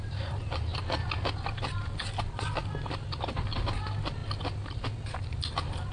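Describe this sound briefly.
Close-up eating sounds.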